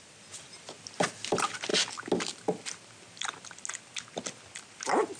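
A cat eating slices of Leberkäse (Bavarian meat loaf) off a plate: irregular short chewing and smacking noises, about one a second.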